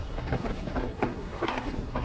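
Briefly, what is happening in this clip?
Mountain bike descending a rough trail: a continuous rattle and clatter of tyres and bike over rocks and dirt.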